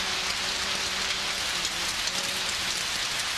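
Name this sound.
hiss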